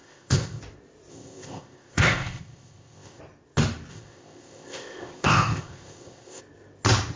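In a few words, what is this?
dough slapping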